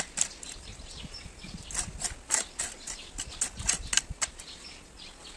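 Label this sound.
garden hoe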